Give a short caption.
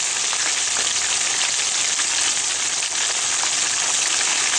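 Fugu (pufferfish) karaage pieces deep-frying in a pan of hot oil: a steady, dense sizzle of bubbling oil.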